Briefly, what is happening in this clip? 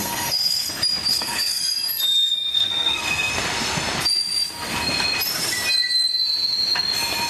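Freight train bogie hopper wagons rolling past close by: wheel flanges squealing against the rails in many short, high-pitched tones, over the rumble and irregular knocking of wheels on the track.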